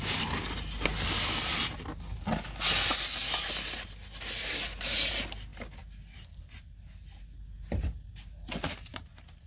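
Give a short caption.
Cardboard box being opened by hand: tearing, scraping and rustling of the cardboard and packaging in irregular bursts.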